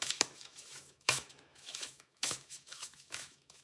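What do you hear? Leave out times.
A deck of oracle cards being shuffled and handled by hand: a run of irregular soft card snaps and rustles.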